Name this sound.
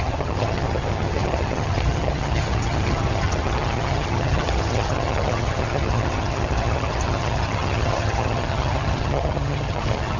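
river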